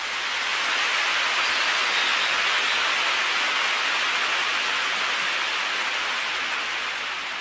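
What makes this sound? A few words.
noise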